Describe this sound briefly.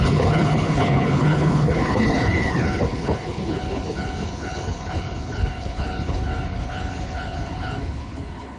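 Hiroden 3900-series "Green Liner" articulated tram running past close by.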